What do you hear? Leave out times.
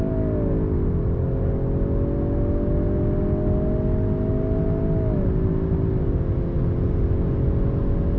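Two turbocharged four-cylinder engines, a VW Golf R Mk8 and an Audi S3 saloon, pulling at full throttle from inside the cabin, their sounds mixed together.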